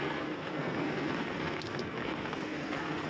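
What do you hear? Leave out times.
Fat-bike tyres rolling steadily over packed snow on a downhill run, with wind rushing over the camera microphone.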